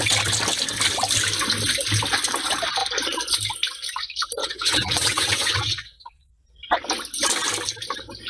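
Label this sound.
pouring liquid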